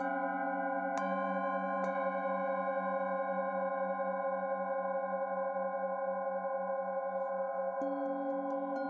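Metal singing bowls struck with a mallet: three strikes in the first two seconds, then several bowls ring on together with a slow pulsing wobble in the low tone, and light strikes start again near the end.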